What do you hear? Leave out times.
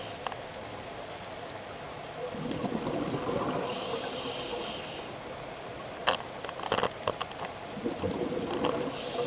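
Scuba diver breathing through a regulator, heard underwater.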